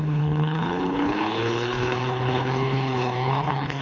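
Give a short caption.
Pickup truck engine revving hard under load through a muddy obstacle course, its pitch climbing and dropping several times.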